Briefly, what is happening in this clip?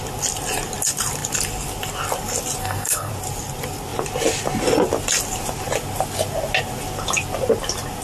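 Close-miked eating sounds of grilled chicken being chewed: scattered soft smacks and short clicks, over a faint steady hum.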